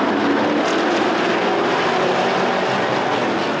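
A pack of Sportsman stock cars running at race speed on a short asphalt oval, their engines blending into one steady, even drone.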